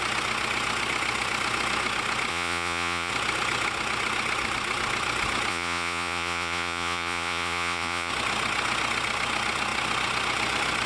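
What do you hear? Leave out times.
Diesel engine, out of its vehicle and mounted on the ground, idling steadily during a test run after repair.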